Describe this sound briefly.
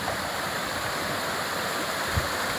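Small waterfall spilling in many thin streams over a rock bank into a shallow stream: a steady rush and splash of falling water that grows gradually louder.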